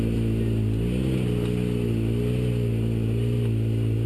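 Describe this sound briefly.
Off-road vehicle's engine running at a steady, low crawling speed.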